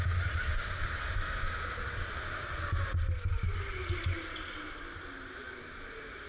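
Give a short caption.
Electric go-kart driven at speed, its motor whine rising and falling with speed, over a heavy rumble of vibration and wind on the onboard camera.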